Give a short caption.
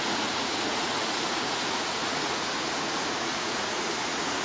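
Loud, steady rush of a waterfall: the 25 m Otodome Falls plunging into its pool, loud enough to drown out speech.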